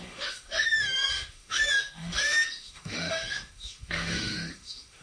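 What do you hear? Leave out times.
Black pig calling close up: a string of short grunts and squeals.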